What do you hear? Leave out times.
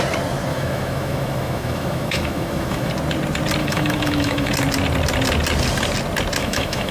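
A few scattered keystrokes on a computer keyboard.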